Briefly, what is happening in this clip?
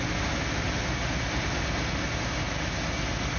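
Fire truck's diesel engine running steadily, a constant mechanical drone.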